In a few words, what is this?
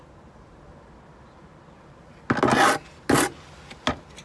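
tool handling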